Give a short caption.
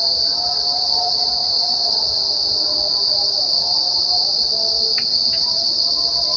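Steady, high-pitched chorus of insects chirring in the evening, a continuous shrill drone with a fine pulsing texture.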